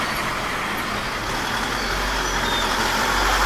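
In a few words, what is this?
truck engine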